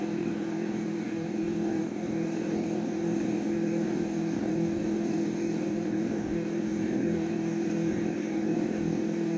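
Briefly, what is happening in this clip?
Snowmobile engine idling steadily.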